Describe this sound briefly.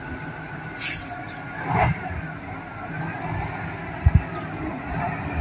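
Ural 6x6 military truck driving slowly away at low revs, its engine a steady low rumble.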